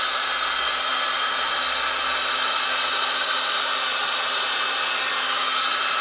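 Electric heat gun running steadily, its fan blowing a constant rush of hot air with a faint steady whine.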